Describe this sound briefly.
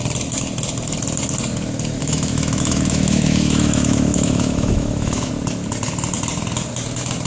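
Gasoline chainsaw running while cutting up a felled tree.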